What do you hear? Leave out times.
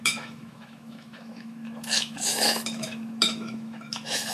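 Close-up eating of spicy fire noodles with melted cheese.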